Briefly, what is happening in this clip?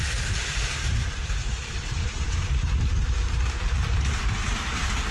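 Battery-powered Plarail toy trains running on plastic track. The small motors and wheels give a steady whirring clatter over a low rumble, growing louder a few times.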